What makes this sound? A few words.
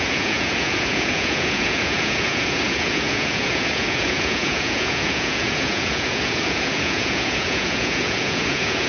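creek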